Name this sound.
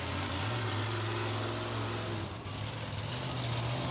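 truck engine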